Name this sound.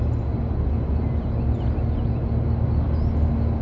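horn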